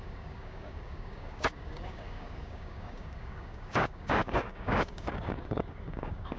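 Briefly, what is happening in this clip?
Running noise of a JR 223 series 1000 electric train heard from inside the car: a steady low rumble of wheels on rail.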